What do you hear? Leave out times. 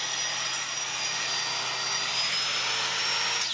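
Electric angle grinder with a diamond wheel grinding concrete along a crack: a harsh scraping under a steady high whine.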